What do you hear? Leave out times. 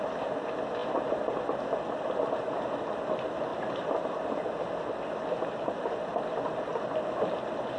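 Steady rain falling, a continuous hiss dotted with many small irregular drop ticks and splashes.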